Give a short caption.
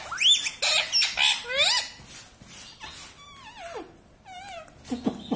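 Male rose-ringed parakeet (Indian ringneck) calling.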